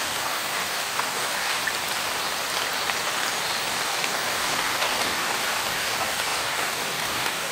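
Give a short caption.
Steady rain falling on autumn leaves and leaf litter, an even hiss throughout.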